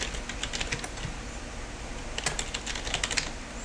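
Typing on a computer keyboard in two runs of quick keystrokes, the first in the opening second and the second a little past the middle, with only scattered taps between them: an account name and then a password being keyed in.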